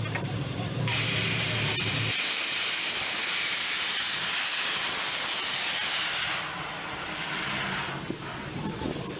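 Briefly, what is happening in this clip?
Steam locomotive 310.433 venting steam.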